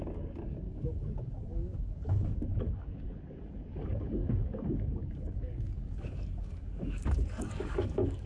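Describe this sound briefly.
Sounds aboard a small fishing boat at sea: a steady low rumble.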